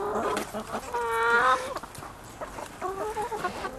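Backyard hens clucking and calling, with one loud, drawn-out call about a second in and a cluster of shorter calls near the end.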